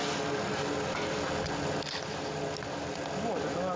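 Paint spray gun hissing steadily as compressed air sprays paint, with a low steady hum underneath and a few light clicks.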